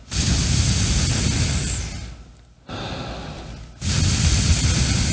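A man blowing a focused, fast stream of air through pursed lips onto his palm, twice, each blow about two seconds long and preceded by a faint breath in: the focused, cooler air stream used for playing a brass instrument.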